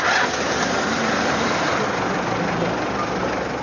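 A motor vehicle's engine running close by amid street traffic noise, coming in suddenly just after the start and holding steady.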